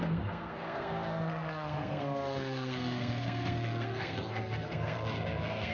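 Single-engine aerobatic propeller plane, its engine and propeller droning overhead. The pitch falls steadily from about a second in, as the plane passes by.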